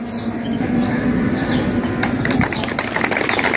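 Scattered hand clapping from an outdoor audience, starting about halfway through as a garland is placed, over a steady low hum and faint bird chirps.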